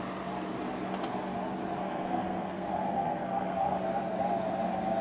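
Tunnel-hull speedboat's engine running at speed across the water: a steady high drone that wavers slightly in pitch and grows a little louder about halfway through, over a steady low hum.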